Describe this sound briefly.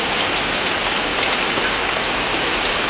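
Steady rain falling on a surface, an even hiss with now and then a single drop ticking out above it.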